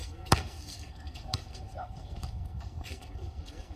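Basketball bouncing on an outdoor concrete court: one sharp, loud bounce about half a second in, then a few softer thuds, with players' voices in the background.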